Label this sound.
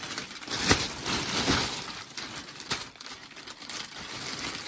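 plastic bag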